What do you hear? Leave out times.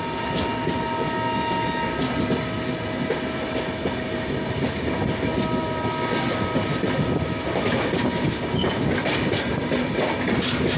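Eastern Railway EMU local train running at speed, heard from its open doorway: a steady rumble with clickety-clack from the wheels over rail joints.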